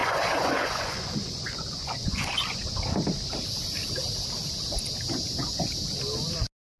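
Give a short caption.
A lead-weighted cast net is thrown from a canoe: a few sharp clicks as it leaves the hands.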